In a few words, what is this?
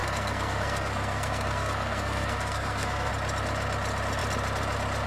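tractor engine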